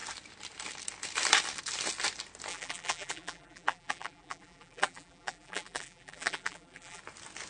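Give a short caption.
Bubble wrap and plastic packaging crinkling and rustling in irregular bursts, with many small sharp clicks, as it is snipped with small scissors and pulled off a small packed item.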